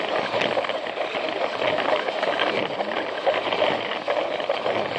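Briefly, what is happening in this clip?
Plarail battery-powered toy train running along plastic track: the small electric motor and gearbox whir steadily while the wheels rattle on the plastic rails, with frequent small clicks.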